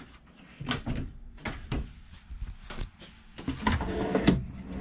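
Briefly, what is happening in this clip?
Interior doors and drawers of a travel trailer being opened and shut: irregular sharp knocks and thuds with rustling handling noise between them.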